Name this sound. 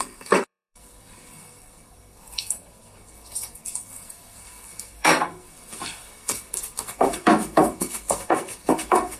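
kitchen utensils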